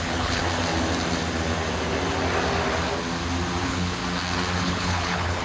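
Large four-rotor drone's propellers whirring as it hovers low and descends to land, the pitch of the rotors wavering and shifting as it settles.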